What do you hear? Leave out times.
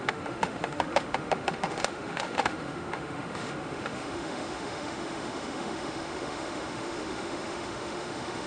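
Handling sounds of making instant hot chocolate: clinks, taps and paper rustling as a cocoa-powder stick is opened and tipped into an enamel mug.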